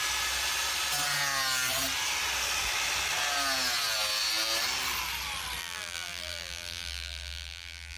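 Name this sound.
angle grinder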